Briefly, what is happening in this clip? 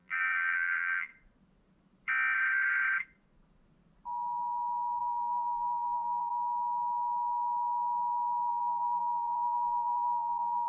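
Emergency Alert System header and attention signal.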